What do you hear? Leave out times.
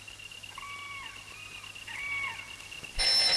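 Telephone ringing.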